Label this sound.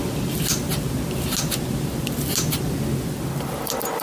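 scissors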